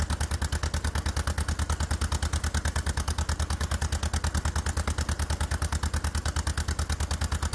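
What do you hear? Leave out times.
1954 John Deere 40's two-cylinder engine idling steadily while warming up from a cold start, with an even, rapid exhaust beat from its upright muffler stack.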